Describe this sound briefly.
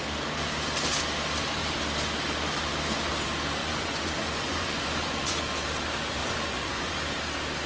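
Diesel engine of a rail-bound track maintenance machine running steadily as it travels along the track.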